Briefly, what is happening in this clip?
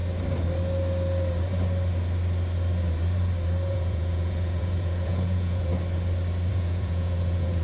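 Bobcat T650 tracked skid steer's 2.4-litre four-cylinder turbo diesel running steadily as the loader works, with a higher whine coming and going over the engine hum.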